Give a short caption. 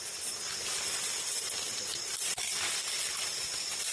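Mountain gorillas moving and handling plants in dense undergrowth: leaves rustling, with scattered sharp snaps and cracks of stems and twigs.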